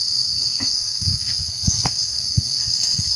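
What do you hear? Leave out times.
Steady high-pitched chorus of insects running throughout. Under it are soft, irregular low thumps and rustles of gear being handled and footsteps on dry leaf litter.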